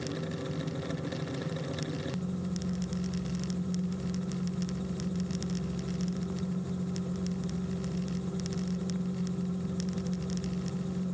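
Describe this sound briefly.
Steady engine drone of a light aircraft in flight, heard from inside the cabin.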